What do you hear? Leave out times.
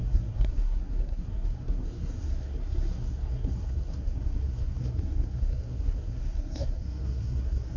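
Steady low road and engine rumble of a car driving a winding country road, heard from inside the cabin through a dashboard camera.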